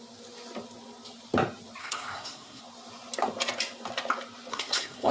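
A wooden spoon stirring thick soup in a stainless steel pot and knocking against the pot: one sharp knock about one and a half seconds in, then lighter scattered clicks.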